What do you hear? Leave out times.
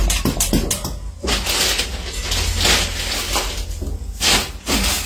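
Hand-pump cupping gun squeezed repeatedly on plastic suction cups, each stroke a short click and hiss as air is drawn out of the cup to pull it onto the skin.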